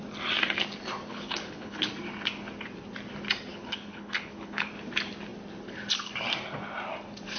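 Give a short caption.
Close-miked eating: biting kernels off a sauce-dipped corn on the cob and chewing, with many short crisp clicks. A steady low hum runs underneath.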